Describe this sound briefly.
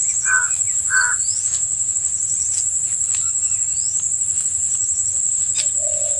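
Birds calling outdoors over a steady high-pitched insect drone.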